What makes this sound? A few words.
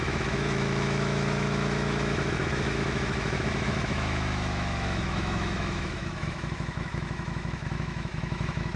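motorcycle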